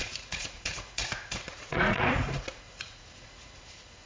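Small gemstones clicking and tapping against each other as a hand rummages in a cloth pouch to draw one out. There are many quick ticks over the first two seconds, then a louder burst of rustling and clatter about two seconds in.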